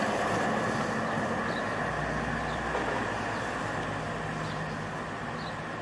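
An articulated electric tram running on street track and moving away, its rolling noise fading gradually.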